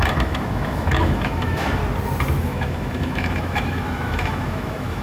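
Windstorm with heavy rain: a steady rush of rain and wind, with low rumbling buffets. It is broken by a handful of sharp ticks and knocks, the loudest a single knock about a second in.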